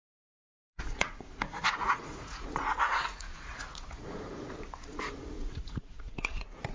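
Frozen passion fruit pulp ice being scraped and chipped with a metal spoon, then crunched and chewed in the mouth. It starts about half a second in, with many sharp clicks and short crackly bursts.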